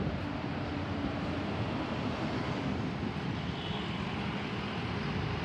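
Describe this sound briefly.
City street traffic.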